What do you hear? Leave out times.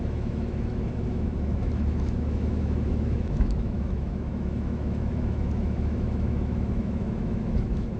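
Nissan Patrol Y60 driving: a steady engine drone with road noise.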